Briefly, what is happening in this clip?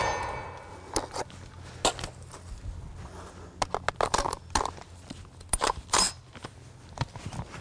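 Suppressed Genesis Arms Gen12 12-gauge semi-automatic shotgun firing.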